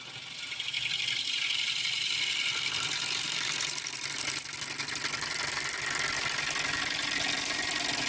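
A turning tool cutting into a cherry bowl blank spinning on a wood lathe. It makes a loud, steady shearing hiss with a fine rapid rattle, building up over the first second as the tool takes the cut.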